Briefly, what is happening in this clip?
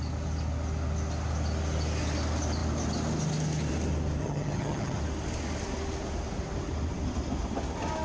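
Darjeeling Himalayan Railway narrow-gauge diesel locomotive approaching with its engine running in a steady low hum, growing slowly louder.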